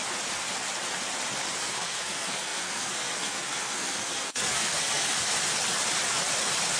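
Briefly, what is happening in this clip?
Running water of a shallow mountain stream running low after a drought, a steady rushing noise that jumps up or down in level at several sudden cuts.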